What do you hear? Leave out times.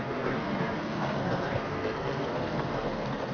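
Steady rushing of flowing water in a small river.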